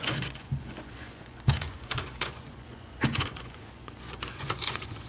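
Plastic screen bezel of a Lenovo N21 Chromebook being pried off by hand, its clips snapping loose in several sharp clicks about a second apart.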